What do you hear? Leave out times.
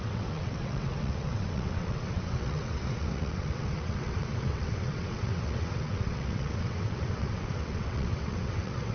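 Loud, steady rushing of a big whitewater rapid pouring down a steep granite slide.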